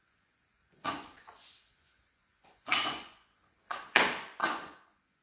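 Drinking glasses set down one at a time, upside down, in a dishwasher's wire top rack: several short clinks and knocks of glass against the rack, with quiet gaps between.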